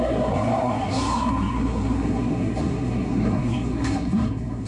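Door-closing chime of a stopped Busan–Gimhae Light Rail car: four notes rising in pitch, each starting before the last has faded, over the car's steady hum. A single sharp thud follows a little after four seconds in, as the doors shut.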